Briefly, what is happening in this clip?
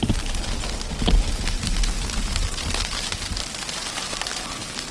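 Outdoor wind noise on the microphone: a low, uneven rumble with a few sharp clicks.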